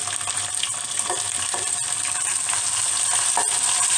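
Hot desi ghee sizzling in a kadhai as mashed boiled potato is tipped into it, a steady frying hiss with scattered small crackles.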